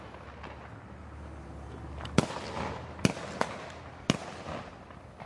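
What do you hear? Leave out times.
York 17 replica steam locomotive running at low speed.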